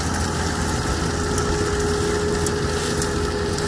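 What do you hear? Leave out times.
Tongyang TX85 tractor's diesel engine running steadily as it pulls a PTO-driven rotary rake, with a steady whine over the engine note, slowly fading as the tractor moves off across the field.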